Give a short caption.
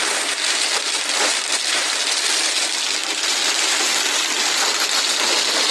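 Heavy rain pouring down steadily, countless drops pelting roofs and hard surfaces close by.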